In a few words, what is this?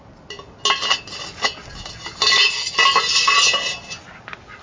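thunder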